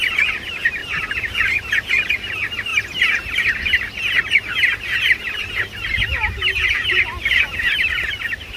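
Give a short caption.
A flock of young broiler chicks peeping continuously, many short high chirps overlapping one another.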